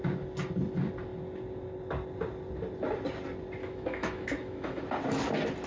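Knocks and clicks of a charging cable and plug being handled and connected to a portable power station, loudest about five seconds in. A steady low hum runs underneath, and a short high beep sounds near the end.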